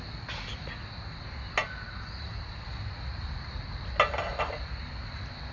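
A metal frying pan clatters briefly as it is set down on a portable gas stove about three and a half seconds in, after a couple of lighter knocks. A steady high insect chirring runs underneath.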